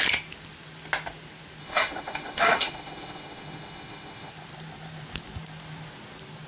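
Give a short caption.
Hands handling and opening small plastic cosmetic jars: scattered sharp clicks and taps of lids and containers, with short scraping and rustling sounds in between. The handling is busiest in the first two-thirds.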